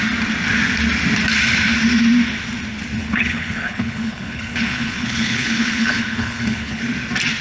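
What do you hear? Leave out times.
Ice hockey skates scraping and carving on the ice, with several sharp clacks of sticks and puck over a steady low hum.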